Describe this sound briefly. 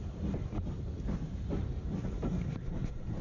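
BR Standard Class 5 4-6-0 steam locomotive 73156 pulling away from a station: its exhaust chuffs come quicker and quicker as it gathers speed.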